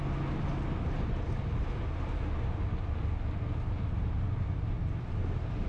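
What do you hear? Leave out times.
Street traffic heard from a moving bicycle, over a steady low rumble of wind on the microphone and road noise.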